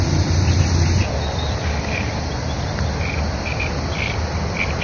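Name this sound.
insects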